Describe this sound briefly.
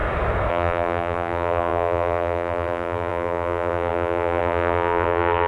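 Jet engines of an S7 Airlines Airbus A321 on the runway during its landing roll with ground spoilers raised.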